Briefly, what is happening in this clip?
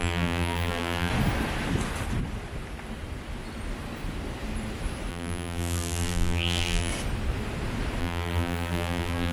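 Road traffic on a busy city street: vehicles passing close by.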